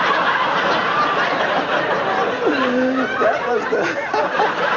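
An audience laughing and chuckling together at a joke, a dense, sustained wash of laughter.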